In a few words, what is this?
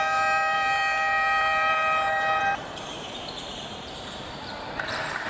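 buzzer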